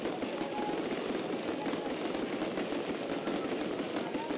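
Aerial fireworks going off in a loud, dense, unbroken crackle of many bangs.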